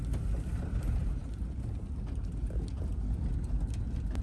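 Volkswagen bus camper running, heard from inside the cabin: a steady low rumble of engine and road noise. A sharp click near the end.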